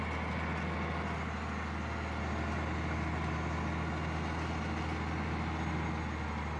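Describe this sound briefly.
Tractor engine running steadily at a constant speed, heard from inside the cab while pulling a John Deere round baler.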